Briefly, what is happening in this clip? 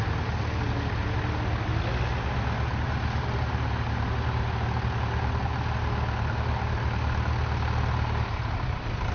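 Fordson Major tractor engines pulling ploughs, a steady low drone whose pitch wavers slightly under load.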